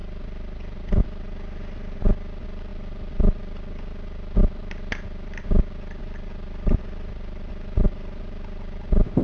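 A steady machine hum with a dull low thump repeating evenly, a little faster than once a second. A few faint clicks come about halfway through.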